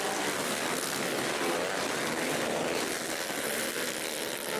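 A pack of dirt bikes racing, many engines revving and overlapping, with pitches rising and falling as the riders work the throttle.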